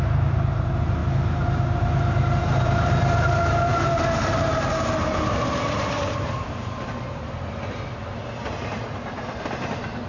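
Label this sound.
freight train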